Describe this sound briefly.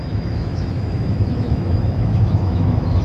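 Outdoor ambience: a steady low rumbling noise with one thin, steady high-pitched insect drone above it.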